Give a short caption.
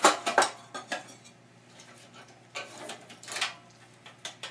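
Metal clinks, knocks and scrapes of a screwdriver and hands working wires loose from steel electrical junction boxes.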